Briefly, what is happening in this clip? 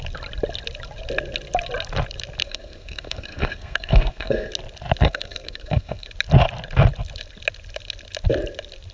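Muffled underwater water noise, recorded with the camera just below the surface: water sloshing and bubbling against the camera, with irregular dull thumps.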